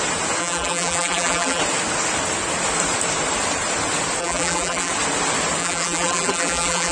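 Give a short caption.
Heavy rain falling steadily, a constant hiss of downpour with no single drops standing out.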